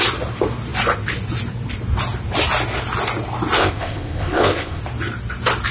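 Irregular short rustles and swishes of a black hooded coat's fabric as it is pulled on and adjusted.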